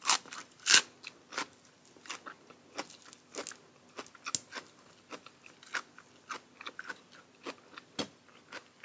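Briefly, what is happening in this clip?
A person chewing and biting crunchy food close to the microphone.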